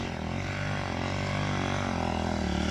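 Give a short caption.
Motocross dirt bike engine revving as the bike rides across sand, getting louder as it comes closer.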